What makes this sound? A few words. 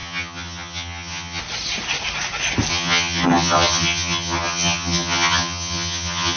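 dog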